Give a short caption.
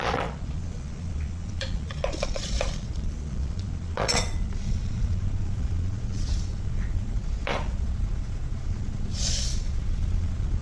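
Small glass prep bowls and a spoon clinking and tapping against a plastic food processor bowl as dry ingredients are tipped and scraped in.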